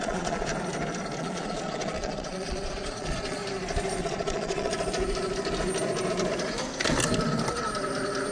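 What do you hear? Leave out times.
Electric RC rock crawler's brushless motor and gear drive whining as it crawls over rock, the pitch shifting with throttle.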